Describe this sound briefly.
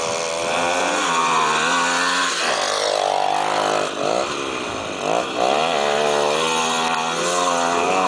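Small two-stroke motorcycle engine revving hard, its pitch rising and falling over and over as the throttle is worked.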